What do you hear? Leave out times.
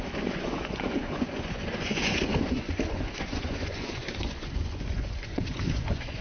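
Mountain bike tyres rolling over dry leaf litter on a dirt trail, a continuous rustling crunch over low rumble, with a few sharp knocks from the bike over bumps.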